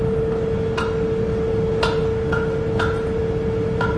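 Short ticks about once a second over a steady hum.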